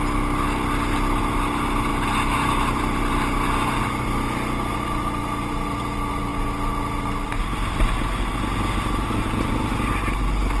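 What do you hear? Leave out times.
A Suzuki DR-Z400's single-cylinder four-stroke engine running at road speed, heard from the rider's helmet with wind noise over the microphone. The engine note shifts a few times as the speed changes, climbing again late on.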